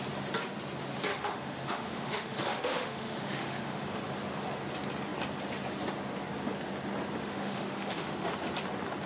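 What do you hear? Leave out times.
A steady low mechanical hum, like a motor running, with scattered clicks and taps throughout.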